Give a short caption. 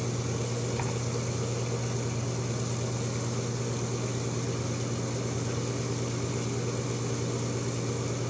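Bathroom exhaust fan running: a loud, steady electric hum with an even hiss above it.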